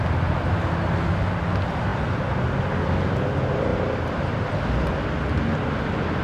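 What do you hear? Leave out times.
Steady freeway traffic noise.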